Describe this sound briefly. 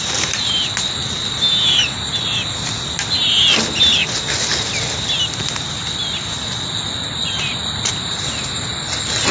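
Steady high-pitched droning of insects.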